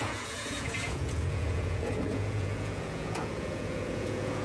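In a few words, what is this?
car engine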